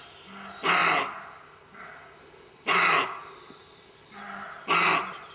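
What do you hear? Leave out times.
Roe deer barking.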